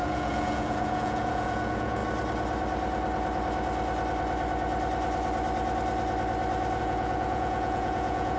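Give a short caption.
Class 66 diesel locomotive's two-stroke V12 engine running, heard from inside the cab.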